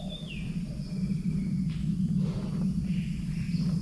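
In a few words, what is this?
birds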